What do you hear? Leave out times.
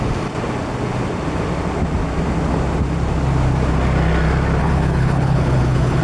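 A motor vehicle engine running close by.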